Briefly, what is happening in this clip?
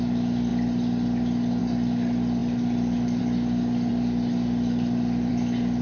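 Aquarium water pump running with a steady low electric hum over a soft, even hiss of moving water, and a thin high whine above it.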